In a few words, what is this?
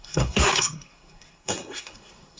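hammer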